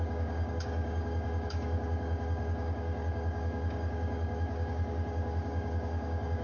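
Diesel locomotive engine idling, with a steady low throb pulsing several times a second. A few faint clicks come in the first two seconds.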